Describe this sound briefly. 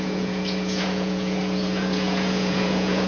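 Steady electrical mains hum in the sound system, a low buzzing drone over a faint hiss, with a few soft clicks. It grows slowly louder.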